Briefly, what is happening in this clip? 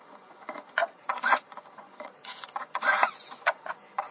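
Workshop hand-tool work on a case: a dense run of small mechanical clicks and taps.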